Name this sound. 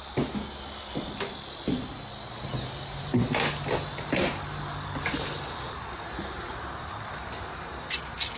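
footsteps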